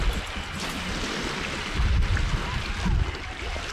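Steady hiss of wind and lapping lake water, with two low rumbles of wind on the microphone about two and three seconds in.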